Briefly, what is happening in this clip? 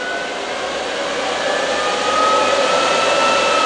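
Power Jack inverter's cooling fans spinning up at power-on.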